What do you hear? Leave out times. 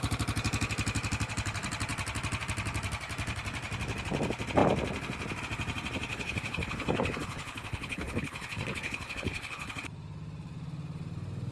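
A 301cc single-cylinder Predator gas engine, fitted to a converted 1972 Taylor-Dunn utility cart, idling steadily with rapid, even firing pulses.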